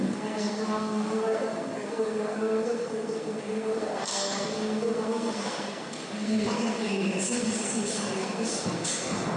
kutna hora - gask coffee
coffee place, gask (central bohemian state gallery), kutna hora, visual arts